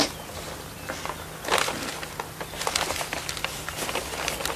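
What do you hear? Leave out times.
Paper rustling and crinkling in short, scattered bursts as a long sheet of paper is unfolded and held up.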